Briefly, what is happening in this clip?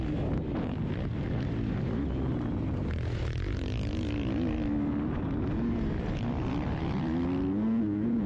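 Motocross dirt bike engine heard onboard, revving up and falling off again and again as the rider accelerates, shifts and backs off for corners.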